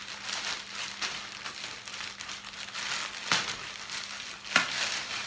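Clear plastic packaging bag crinkling and rustling as it is handled and pulled at by hand, with two sharper, louder crackles about three and a half seconds and nearly five seconds in.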